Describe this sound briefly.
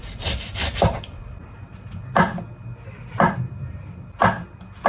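Chef's knife cutting vegetables on a bamboo cutting board. First comes some rustling and a few irregular cuts.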